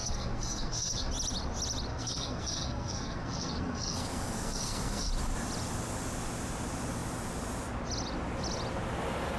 Laneway-1965 Main Street, VIVO Media Arts Centre
Dogs barking, birds, occasional traffic